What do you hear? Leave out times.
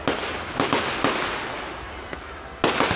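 Fireworks display: aerial shells bursting in sharp bangs.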